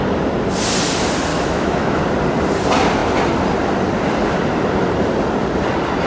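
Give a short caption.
R68 subway train running on the rails with a loud, steady rushing noise.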